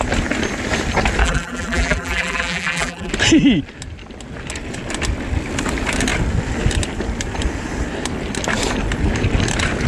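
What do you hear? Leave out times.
Trek Fuel EX 7 mountain bike descending dirt singletrack: tyres rolling over dirt and rock with constant small rattles and clicks from the bike.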